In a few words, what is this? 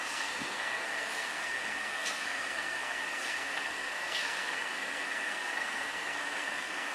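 whine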